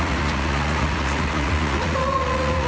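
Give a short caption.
Heavy rain pouring down steadily outside, an even rushing noise.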